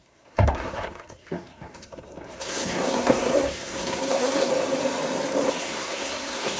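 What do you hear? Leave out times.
Salted napa cabbage lifted dripping out of its brine in a plastic pickling bucket, with scattered drips and wet squelches.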